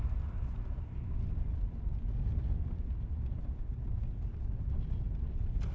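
Steady low rumble of road traffic, dropping away abruptly at the very end.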